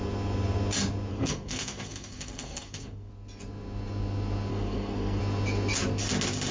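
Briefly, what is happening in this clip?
Steel sheet pieces clinking and knocking against a steel workbench and wire frame as they are set in place.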